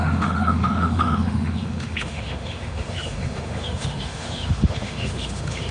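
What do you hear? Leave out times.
Young chickens peeping with high, quick falling chirps and clucking. There are rustling bursts of wing flapping.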